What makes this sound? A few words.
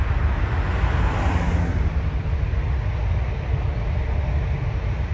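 jet aircraft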